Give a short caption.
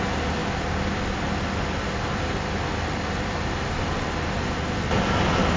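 Leyland lorry's diesel engine running steadily at highway speed, heard inside the cab.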